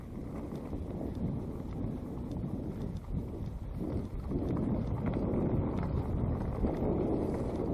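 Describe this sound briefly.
Mountain bike riding fast down a dirt trail.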